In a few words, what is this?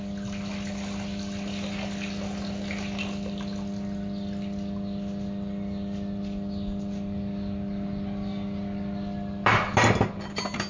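angle grinder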